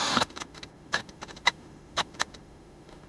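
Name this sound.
cordless drill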